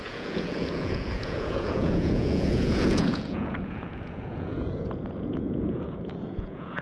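A wave surging up over the boulders and washing foaming seawater around the feet, with wind buffeting the microphone. The rush builds to a peak about two and a half seconds in, then turns duller, with scattered knocks and splashes as the water drains off the rocks.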